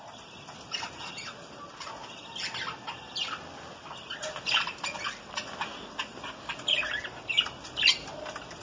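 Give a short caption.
A flock of budgerigars chattering, with a steady stream of short, quick chirps and warbles.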